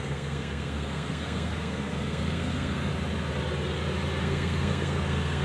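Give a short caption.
Engines of a farm truck and a Kubota DC-105X tracked combine harvester running as they drive across muddy ground.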